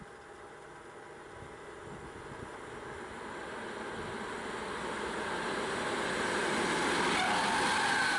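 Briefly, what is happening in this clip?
A MaK G 1206 diesel-hydraulic locomotive hauling a yellow track tamping machine passes through the station.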